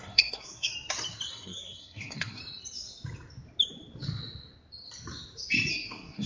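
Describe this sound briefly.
Badminton rally on a wooden sports-hall floor: rubber-soled shoes squeaking in short high chirps, several sharp racket hits on the shuttlecock and thudding footsteps.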